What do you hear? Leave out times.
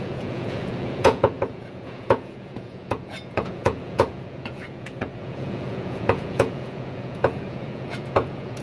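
Cleaver chopping roast duck through the bone on a wooden chopping block: a series of sharp, irregular chops. A steady low hum runs behind them.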